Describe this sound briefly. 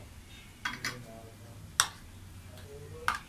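Metal spoon stirring a thick yogurt-and-spice marinade in a bowl.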